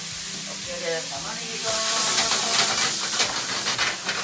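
Onion sizzling loudly as it hits a hot frying pan over a gas flame and is stirred in, with the sizzle swelling about two seconds in and the clatter and scrape of a metal utensil against the pan.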